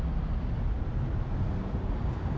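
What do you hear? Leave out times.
Steady rumble of road traffic, with vehicles passing along the street.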